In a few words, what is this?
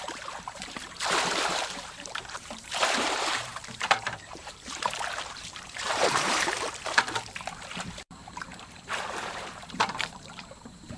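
water splashing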